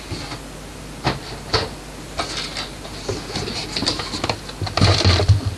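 Scattered light clicks and taps of handling, then a cluster of louder knocks and thuds about five seconds in as a cardboard shipping box is set down and moved about on a wooden desk.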